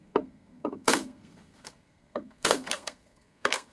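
Irregular sharp wooden clicks and knocks, about seven, the loudest about a second in: small spacer blocks and strips of molding being set down, shifted and pulled out against a drawer front.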